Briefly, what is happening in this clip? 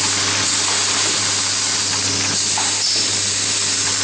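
Automated screw-driving assembly machine running with its vibratory bowl feeder: a steady low hum under a constant hiss, with faint clicks of the mechanism here and there.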